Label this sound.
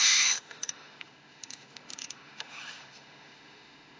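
motor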